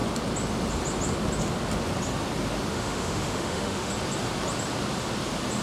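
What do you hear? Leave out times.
Outdoor woodland ambience.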